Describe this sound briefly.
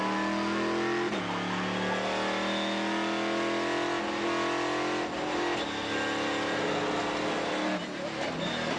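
Stock Car Brasil race car's V8 engine at full throttle, heard from inside the cockpit. Its pitch climbs through each gear and drops back at every upshift.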